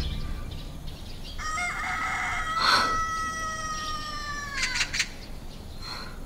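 A rooster crowing once: one long drawn-out call that holds its pitch and then drops away at the end. A short soft knock sounds about halfway through.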